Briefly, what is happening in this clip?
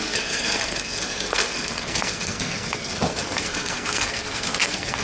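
Small child's bicycle with training wheels rolling on asphalt.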